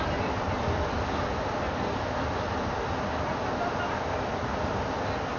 Sound effects > Other mechanisms, engines, machines
room tone metro mexico city